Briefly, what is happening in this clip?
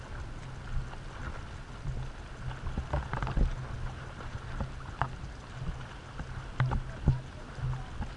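Seawater sloshing and slapping around a camera held at the surface during sea swimming, with irregular splashes, over a steady low hum.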